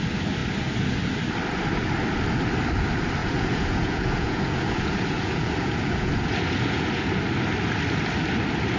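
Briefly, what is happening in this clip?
Steady rush of a waterfall's falling water.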